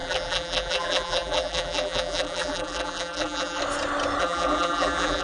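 Dometic RCB 42 P thermoelectric (Peltier) cooler running with its warning signal on: a steady fan hum under a fast, even ticking of several clicks a second.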